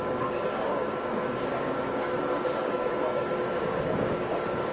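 Class 234 diesel locomotive with a 16-cylinder Kolomna engine, running steadily at idle as it is turned on a turntable: an even mechanical rumble with a few steady whining tones over it.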